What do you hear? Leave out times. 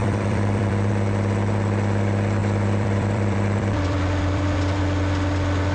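Zetor 16145 Turbo Intercooler tractor's turbocharged six-cylinder diesel engine running under way.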